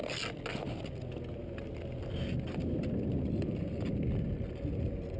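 Inline skate wheels rolling on asphalt, a steady low rumble, with a few sharp clacks from hockey sticks striking the ball or puck.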